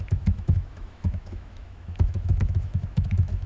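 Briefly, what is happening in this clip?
Computer keyboard being typed on in several bursts of rapid keystrokes, with short pauses between the bursts.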